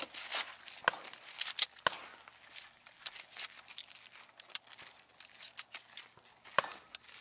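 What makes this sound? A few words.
pistol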